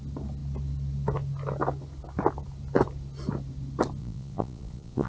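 Footsteps crunching on a dry, rocky dirt trail, walking downhill about two steps a second, over a low steady hum.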